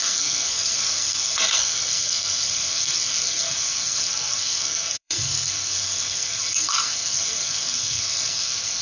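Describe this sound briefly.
Shawarma meat frying in oil in a pan, a steady sizzle.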